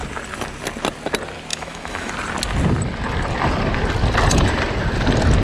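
Mountain bike rolling out on a loose dirt track, first with scattered clicks and rattles from the bike. From about two and a half seconds in, a loud rumble of wind buffeting the microphone and tyres on dirt builds as the bike picks up speed down the slope.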